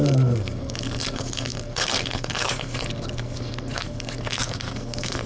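Foil trading-card pack being torn open and crinkled by hand: a run of irregular crackles, loudest about one and a half seconds in.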